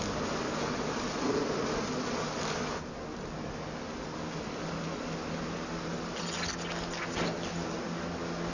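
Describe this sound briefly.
Loud, dense buzzing of a huge swarm of bees, many wingbeat tones merging into one steady drone.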